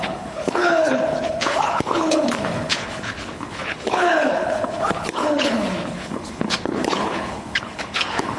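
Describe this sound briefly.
A long tennis rally on clay.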